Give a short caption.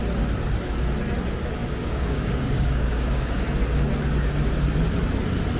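Busy pedestrian street ambience: a steady low rumble with voices of passers-by talking.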